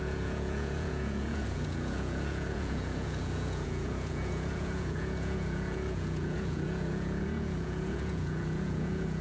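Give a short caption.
Can-Am ATV engine running steadily under load while driving through deep muddy water, with water and mud sloshing around the machine.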